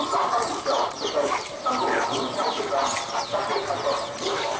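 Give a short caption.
Chickens clucking, many short calls overlapping.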